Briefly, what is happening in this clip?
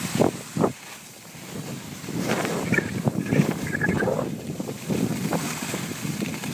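Wind buffeting the microphone while moving down a ski slope, with the swelling scrape of skis turning on packed snow.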